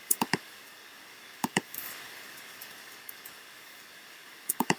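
Computer mouse clicking: three quick clicks near the start, two more a second later, and a rapid run of about five clicks near the end.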